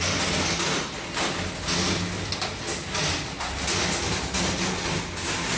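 Heavy rain pelting hard on windows and rooftops, with gusty surges every second or so, hard enough to sound like hail.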